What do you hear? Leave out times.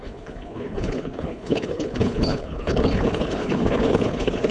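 Arctic Leopard electric e-bike riding over rough off-road ground: wind buffeting the microphone over a steady tyre rumble, with frequent clattering knocks from the bike jolting over bumps.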